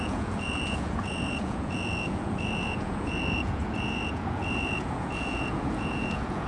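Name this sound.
insect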